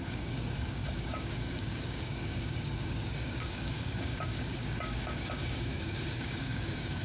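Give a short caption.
Minced garlic sizzling in olive oil in a pot.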